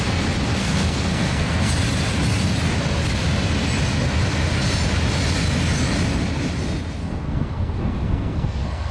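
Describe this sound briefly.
Freight cars rolling past with a steady clatter of wheels on the rails.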